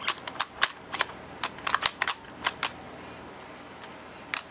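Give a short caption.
Sharp metallic clicks and clatter in irregular clusters as brass shell casings are pushed one by one into the open action and internal magazine of a Marushin K98 gas airsoft rifle.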